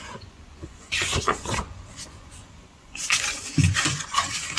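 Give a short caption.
Product packaging being handled and opened by hand.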